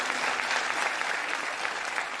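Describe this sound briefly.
Concert audience applauding, a dense spread of many hands clapping that slowly eases off.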